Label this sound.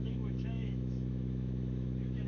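truck engine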